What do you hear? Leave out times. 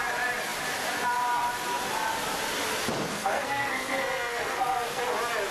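Firecrackers going off amid a crowd.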